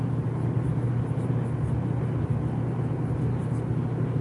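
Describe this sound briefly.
Steady low hum of room tone with faint, soft rustling from a hand scratching a Bernese mountain dog's fur.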